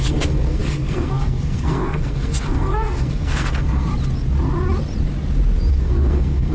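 Domestic cats mating, with short, bending yowls and meows several times, over a steady low hum.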